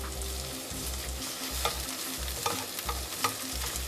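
Sliced meat and onion sizzling in a nonstick frying pan over high heat while a spatula stirs them, with a few clicks of the spatula against the pan.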